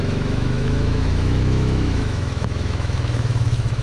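BMW G310GS's single-cylinder engine as the motorcycle slows to a stop, its pitch falling over the first couple of seconds, then settling into a steady idle.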